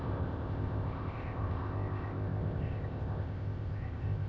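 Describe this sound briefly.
The Ford Mustang Mach 1's V8 engine running at a steady low rumble in city traffic, with car horns honking in short blasts several times.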